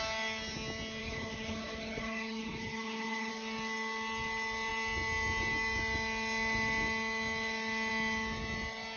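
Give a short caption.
Ryobi One+ 18-volt cordless brushless leaf blower running steadily with a constant whine, blowing leaves off the road.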